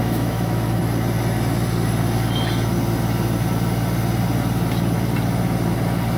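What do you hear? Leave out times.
Kubota U25 mini excavator's diesel engine running at a steady speed, with a few faint light ticks.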